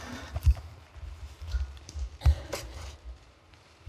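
Microphone handling noise: an uneven low rumble with two sharp knocks as a worn microphone is fiddled with by hand.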